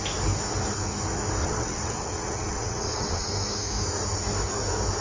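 Steady high-pitched hiss.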